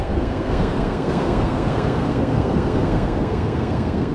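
Sea surf washing against the boulders of a rock jetty, a steady rushing that swells slightly midway, mixed with wind buffeting the microphone. A single sharp click sounds just after the start.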